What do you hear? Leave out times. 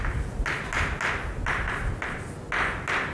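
Chalk writing on a blackboard: a faint, irregular run of about a dozen short scratching strokes and taps.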